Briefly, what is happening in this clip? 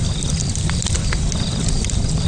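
Fire crackling: irregular sharp pops and snaps over a steady low rumble.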